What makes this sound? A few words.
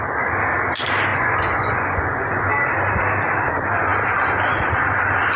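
water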